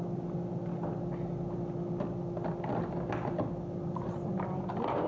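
Plastic food containers knocking and clattering as they are put back onto a freezer shelf: a few knocks about two and a half seconds in and a louder clatter near the end, over a steady low hum.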